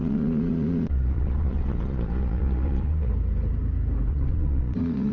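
Can-Am Renegade XMR 1000R ATV's V-twin engine with an SLG Sniper slip-on exhaust, running steadily at trail speed. About half a second in, the sound cuts abruptly to a lower, rougher engine rumble, then cuts back to the steady engine note near the end.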